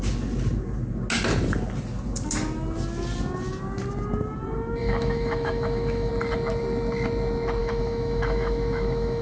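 3D-printed mini Whelen Hornet siren model driven by a stepper motor, starting an alert cycle. After a click, a whine rises in pitch for about two seconds and then holds one steady tone.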